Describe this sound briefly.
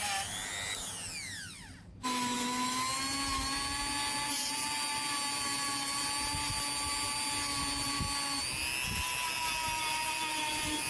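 Small electric rotary tool running at high speed, a steady whine, with a brass wire brush wheel scrubbing rust and dirt off the metal tuner can and parts of an old TV circuit board.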